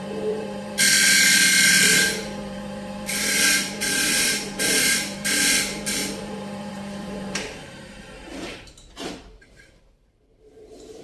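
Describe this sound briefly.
Wood lathe running with a steady motor hum while a turning tool cuts a spinning walnut plate.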